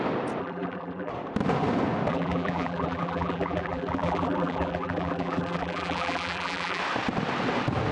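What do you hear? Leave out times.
Fireworks display: a dense, continuous barrage of aerial shells bursting and crackling, with several sudden loud bangs standing out.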